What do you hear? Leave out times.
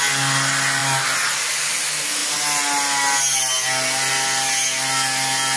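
Angle grinder with a wire cup brush running continuously against a rusty steel van sill, scraping off rust and old underseal.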